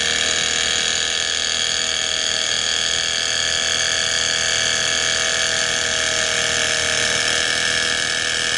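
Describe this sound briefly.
Flame-heated model Stirling engine running steadily, a continuous mechanical whir made of several high steady tones.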